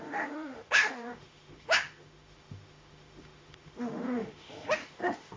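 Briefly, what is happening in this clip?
Several puppies growling and barking in a long, continuous stretch of rough play, with many sharp clicks and knocks.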